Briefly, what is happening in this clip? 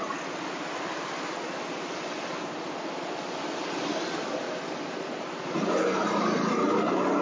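Motor vehicle engine and road noise: a steady hum.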